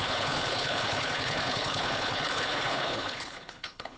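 Vintage Kenmore 158.1601 sewing machine running steadily, its needle zigzag-stitching through ten layers of denim, then stopping a bit past three seconds in. A few light clicks follow.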